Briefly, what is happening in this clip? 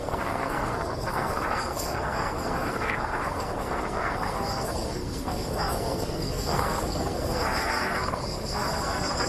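A steady, high-pitched insect chorus over a low rushing noise that swells and fades, which is wind buffeting the microphone on the moving bike.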